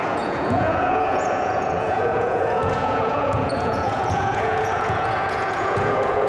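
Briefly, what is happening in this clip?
Live sound of an indoor basketball game: the ball bouncing on the hardwood court amid shouting voices from players and spectators, echoing in the gym hall.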